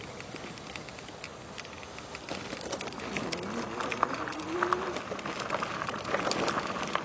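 Electric bike rolling over gravel: tyres crunching, with many scattered sharp ticks and rattles that thicken in the second half. A low whine rises in pitch around the middle.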